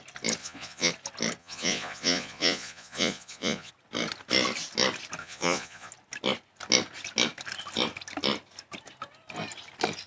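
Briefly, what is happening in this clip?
Gloved hand squeezing and kneading fermented fish and molasses mash in a wire-mesh strainer.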